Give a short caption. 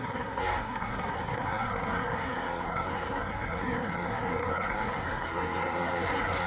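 YD100 two-stroke engine with a window piston, on a motorized bicycle, running steadily.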